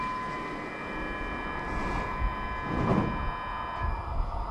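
Stockholm metro train at the platform, with a steady high electrical whine of several tones. There is a short low thud about three seconds in, and near the end the whine gives way to a rushing rolling noise as the train gets moving.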